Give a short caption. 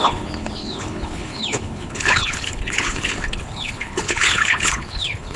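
Birds chirping in quick, repeated short notes throughout.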